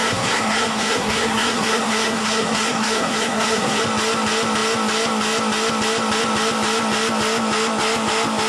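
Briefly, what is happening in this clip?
Small Geo car engine held flat out at full revs, a loud, steady high whine that never drops, being deliberately over-revved to blow it up.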